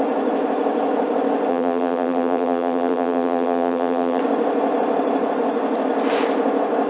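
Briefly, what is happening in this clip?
A diesel semi-truck engine idling steadily.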